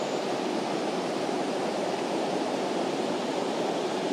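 Mountain stream running over rocks, with water spilling over a small weir: a steady rush of water.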